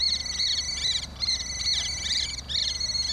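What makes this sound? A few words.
animal chirping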